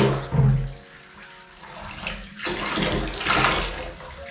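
Bath water scooped and poured over a dog standing in a shallow bathtub, splashing and trickling; one pour at the start and a longer one from about two and a half seconds in.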